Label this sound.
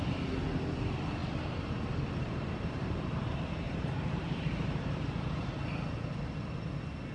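traffic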